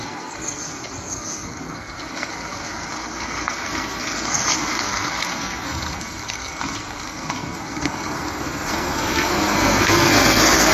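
A car approaching and driving over the railway level crossing. Its engine and tyre noise grows steadily louder over the last few seconds as it comes close.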